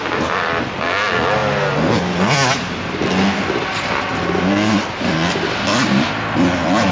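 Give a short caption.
Motocross motorcycles racing past, their engines revving hard, the pitch rising and falling again and again as they accelerate and shift, with more than one engine heard at once.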